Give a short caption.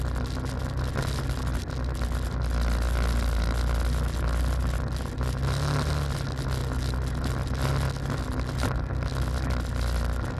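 Quad bike (ATV) engine heard from on board, running steadily under load and revving up and easing off several times.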